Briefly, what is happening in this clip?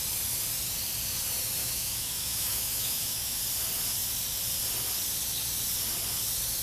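Iwata airbrush spraying: a steady hiss of air.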